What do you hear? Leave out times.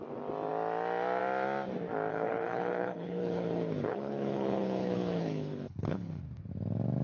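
Yamaha MT-07's 689 cc parallel-twin engine being ridden through the gears, revving up and dropping back over and over.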